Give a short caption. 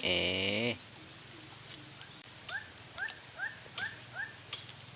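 Steady, high-pitched insect chorus.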